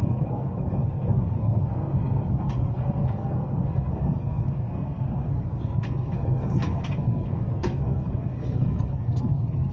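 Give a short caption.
Cabin noise of a Hyundai Rotem HRCS2 electric train travelling at speed: a steady low rumble from the running gear on the track, with a faint steady high tone and scattered light clicks and rattles.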